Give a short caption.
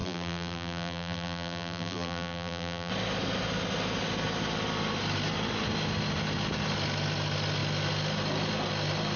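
JCB 8026 CTS mini excavator's diesel engine running steadily while the machine slews and works its boom, the engine note shifting a few times as the hydraulics take load.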